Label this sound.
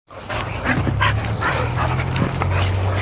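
dog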